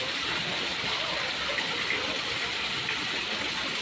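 Water from a small rock-garden fountain falling steadily into a shallow pool, with a sharp click about three seconds in.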